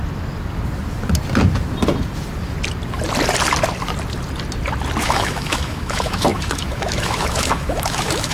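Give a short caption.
Kayak paddle strokes.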